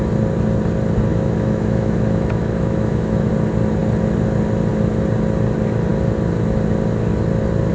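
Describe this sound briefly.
A steady mechanical hum with several fixed tones.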